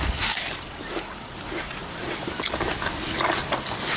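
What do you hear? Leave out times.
Apple being chewed close to the microphone: crisp crunching with small mouth clicks and smacks.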